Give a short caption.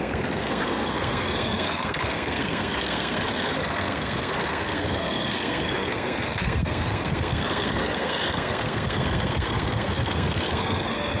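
A small radio-controlled car's motor whining up and down in pitch as it drives around at a distance, with a few brief low rumbles on the microphone.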